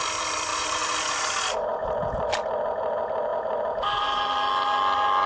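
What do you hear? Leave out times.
Electric gear motors of a Huina RC excavator whining as the boom and bucket move.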